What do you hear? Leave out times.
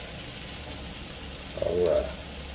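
A metal utensil clicking and scraping against a pan and container as caramelized onions are spooned onto burgers, in quick taps over a faint steady hiss.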